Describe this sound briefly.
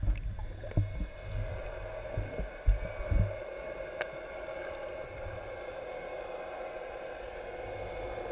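Underwater sound heard through a GoPro Hero 3's waterproof housing: a steady muffled hiss.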